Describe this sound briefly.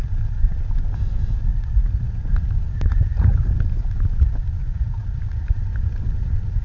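Underwater ambience picked up by a camera submerged on a coral reef: a steady low rumble of water movement and handling noise, with occasional faint clicks.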